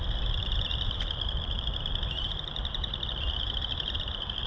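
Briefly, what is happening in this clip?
A marsh full of frogs calling in a dense chorus.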